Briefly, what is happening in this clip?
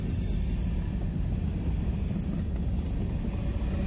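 CSX freight train rolling past, its wheels giving a steady high-pitched squeal over a continuous low rumble of the passing cars.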